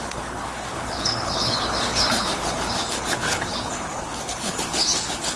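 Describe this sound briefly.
Small kitchen knife slicing an eggplant into rounds on a wooden cutting board, with irregular sharp taps as the blade goes through and meets the board. Small birds chirp throughout.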